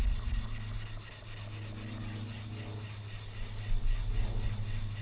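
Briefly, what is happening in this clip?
A small lump of cast metal rubbed back and forth on a wet flat grinding stone: a rasping scrape in quick, repeated strokes, grinding a face on the metal to show its colour.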